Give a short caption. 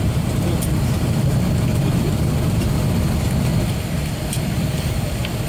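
Steady low rumble inside a parked Airbus A330-200 airliner cabin, the air-conditioning and ventilation running while the aircraft waits at the gate.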